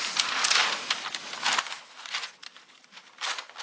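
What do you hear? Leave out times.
Paper rustling and crinkling as a sheet of diamond-painting cover paper is handled and laid over the canvas.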